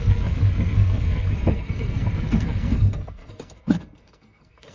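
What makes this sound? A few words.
diesel engine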